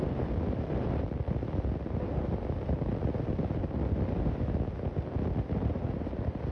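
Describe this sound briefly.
Steady loud rushing noise with no distinct events or calls standing out.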